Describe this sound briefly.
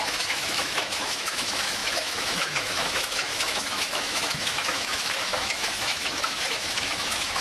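Heavy downpour of rain and hail hitting lawns, pavement and the street: a dense, steady hiss speckled with small hits.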